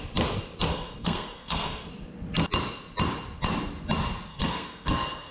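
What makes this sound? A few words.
hammer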